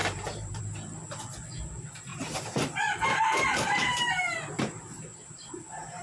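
A rooster crowing once, about a second and a half long, its pitch falling at the end. A sharp knock comes just before the crow and another just after it.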